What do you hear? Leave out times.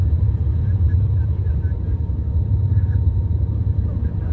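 Steady low road and engine rumble inside a moving vehicle's cabin at highway speed.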